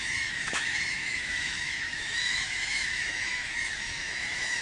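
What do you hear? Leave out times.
A large flock of seabirds calling over the sea: a dense, unbroken chorus of many overlapping high cries.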